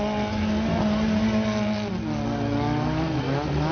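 Demolition derby car engines revving, several running at once, their pitch rising and falling, with a sharp rev-up near the end.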